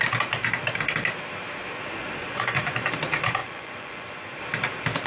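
Typing on a computer keyboard: three quick bursts of keystrokes separated by short pauses.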